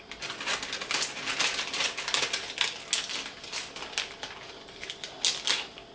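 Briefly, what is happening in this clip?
Plastic bag of frozen vegetables crinkling in quick, irregular rustles as it is handled and snipped open with scissors.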